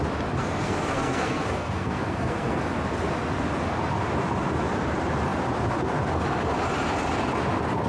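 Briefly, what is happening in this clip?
Steady urban street noise of distant road traffic.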